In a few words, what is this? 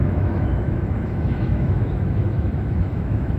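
myna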